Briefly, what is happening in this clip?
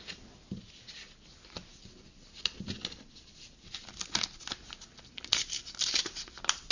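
Paper card-pack wrapper of a McDonald's Pokémon trading card pack being torn open and crinkled by gloved hands.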